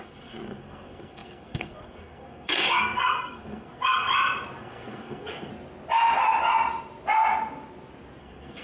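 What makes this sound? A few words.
dog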